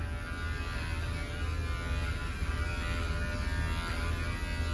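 Electric pet hair clipper running with a steady buzz as it shaves a small dog's fur.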